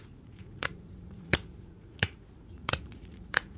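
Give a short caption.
Flint drill bit being pressure-flaked on a leather palm pad.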